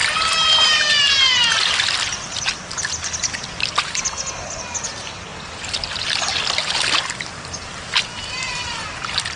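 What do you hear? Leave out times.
Shallow lake water splashing and sloshing as a person wades in and works a chunk of concrete rubble loose from the bottom by hand, with many short splashes.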